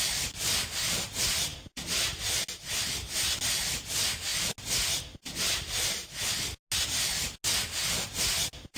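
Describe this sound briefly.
Scrubbing brush rubbing over skin with foam.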